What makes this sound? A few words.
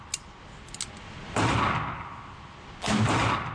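revolver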